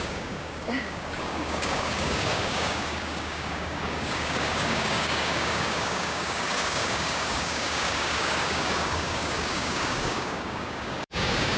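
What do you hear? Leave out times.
Waves breaking and washing through an artificial surf wave pool, with wind buffeting the microphone and a steady low hum under the first part.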